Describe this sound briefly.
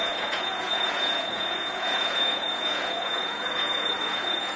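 A small four-wheeled robot's electric drive motors and wheels running as it drives across a hard corridor floor.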